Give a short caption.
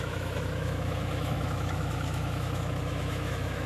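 John Deere 5105 tractor's three-cylinder diesel engine running steadily under load as it pulls a mouldboard plough through the soil, its note rising slightly late on.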